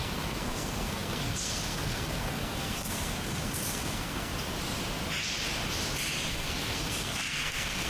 lipari, s.bartolomeo - thunder and rain
thunderstorm, seeking shelter in the cathedral
Lipari ME, Italy, 19 October 2009